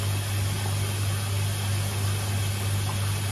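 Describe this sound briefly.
Samsung WW90J5456FW front-loading washing machine running mid-cycle with its drum at rest, giving a steady low hum.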